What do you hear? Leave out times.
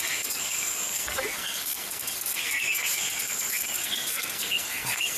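Creekside bush ambience: birds chirping on and off over a thin, high, steady insect drone that comes and goes.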